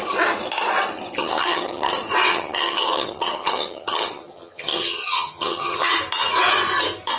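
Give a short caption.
Cooked dal being poured out of an aluminium pressure cooker into a pot: irregular knocks and scrapes of metal on metal as the cooker is tipped against the pot's rim, with the thick dal slopping in and a spatula stirring through it.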